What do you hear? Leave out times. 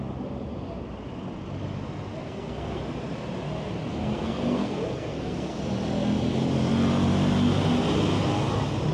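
A motor vehicle passing along the street.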